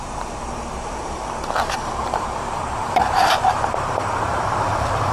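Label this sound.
knocks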